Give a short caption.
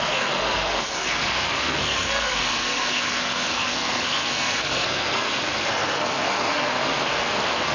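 Poultry processing line machinery running with a steady hiss.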